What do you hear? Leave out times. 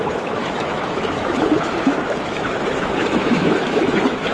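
Fast, shallow river riffle rushing steadily over rocks: a continuous wash of water noise that flickers but never lets up.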